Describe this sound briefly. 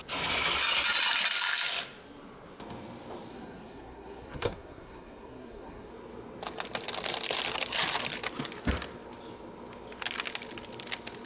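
Banknote exchange machine whirring briefly.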